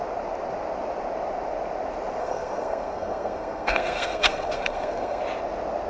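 Steady rush of flowing river water around a wading angler. A brief cluster of sharp clicks and knocks about three and a half seconds in, and another near the end.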